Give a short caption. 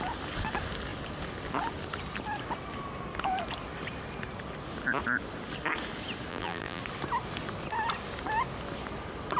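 Mallard hen and her just-hatched ducklings calling on the water: scattered short quacks and calls.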